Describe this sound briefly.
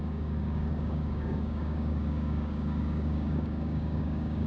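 Side-by-side utility vehicle's engine running with a loud, steady low drone, heard from inside the cab.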